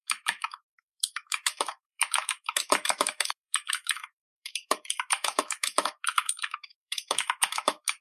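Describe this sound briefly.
Computer keyboard being typed on fast, in several quick bursts of rapid key clicks with short pauses between.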